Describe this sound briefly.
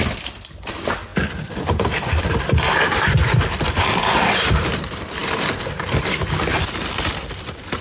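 Cardboard shipping box and honeycomb kraft paper packing being handled at close range, with box flaps opened and the paper crinkling and crumpling in irregular bursts.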